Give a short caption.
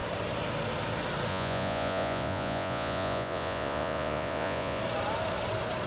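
Crowd voices over a truck-mounted crane's engine running while a statue is lifted.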